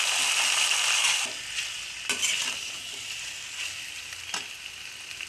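Boiled penne pasta sizzling as it goes into hot oil with fried onions in a kadhai, loud at first and dying down to a quieter hiss after about a second and a half. A perforated steel spoon stirs it, with a few sharp clicks of metal against the pan.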